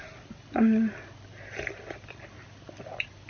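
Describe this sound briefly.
Someone drinking soda from an aluminium can.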